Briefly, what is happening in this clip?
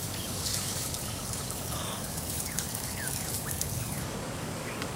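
Outdoor natural ambience.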